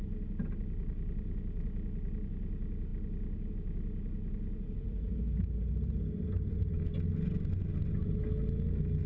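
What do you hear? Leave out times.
Snowmobile engine idling steadily.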